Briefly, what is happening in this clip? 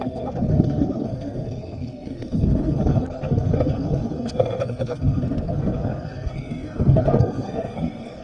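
Water heard underwater through a camera's waterproof housing: a muffled rumbling and gurgling of moving water and bubbles.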